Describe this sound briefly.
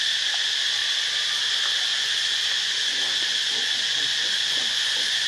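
Steady high-pitched drone of an insect chorus that never lets up.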